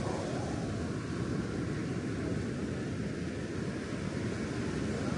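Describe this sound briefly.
Ocean surf washing up the beach.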